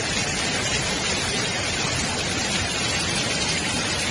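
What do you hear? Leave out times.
Heavy rain and floodwater rushing down a street: a steady, unbroken wash of water noise.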